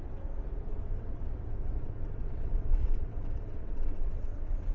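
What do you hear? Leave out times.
Motorhome engine running with a steady deep rumble as the van drives slowly, its pitch wavering a little.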